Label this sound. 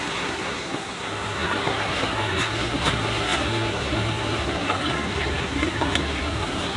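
stream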